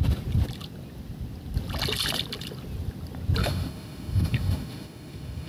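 Water slapping and knocking against a small wooden boat's hull in irregular low thumps, with one brighter splash about one and a half seconds in.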